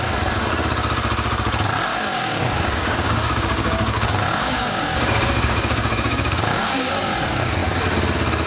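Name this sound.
motorcycle exhaust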